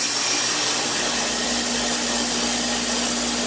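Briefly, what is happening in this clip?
An air-conditioner condensing unit starting up.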